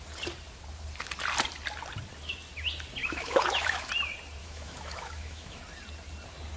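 Birds chirping a few short rising-and-falling notes about two and a half to four seconds in, over a faint trickle of creek water, with scattered rustles and knocks of rope and a wire trap being handled.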